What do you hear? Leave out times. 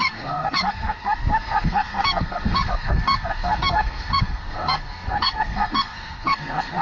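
A large flock of snow geese calling overhead, a dense, unbroken chorus of short high honks.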